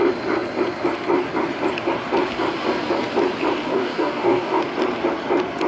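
G-gauge model train running along garden railway track, heard from aboard one of its cars: a steady rhythmic beat about three times a second over a constant hiss.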